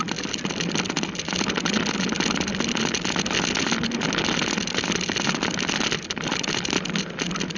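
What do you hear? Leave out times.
Mountain bike ridden fast over a dirt singletrack, heard from a camera on the bike or rider: a steady rush of wind on the microphone, with constant clattering and rattling from the bike over the rough ground.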